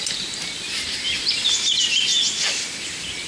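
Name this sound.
bird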